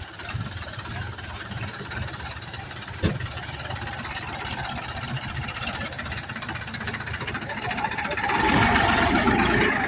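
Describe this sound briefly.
Massey Ferguson 246 diesel tractor engine running under load as it hauls a loaded trailer up a muddy slope, with a clattering diesel note.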